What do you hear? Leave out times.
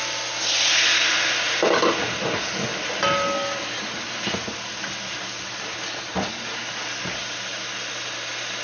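Onion, celery and pepper sizzling in hot oil and curry paste in a pot, with a silicone spatula scraping and knocking against the pot as it is stirred.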